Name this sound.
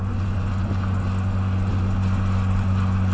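car engine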